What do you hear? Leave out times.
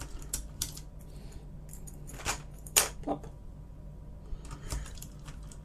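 Plastic keycaps being pulled off a BBC Master keyboard and dropped into a plastic tub: irregular light clicks and clacks.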